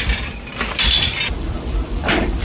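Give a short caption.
Scattered knocks and clinks of objects being handled and set down.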